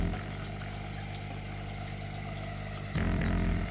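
Steady low hum of the reef aquarium's pumps, with two short low rumbles, at the start and about three seconds in, from the food container being handled close to the microphone.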